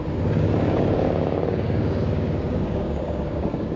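Moto Guzzi V-twin engine of a Pembleton three-wheeler running under way at road speed. It gets louder about half a second in, then eases slightly.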